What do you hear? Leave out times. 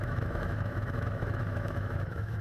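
Tunnel race boat's outboard engine heard from onboard, with wind and water noise.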